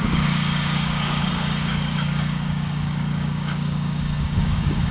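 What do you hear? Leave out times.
Steady low rumble of road traffic.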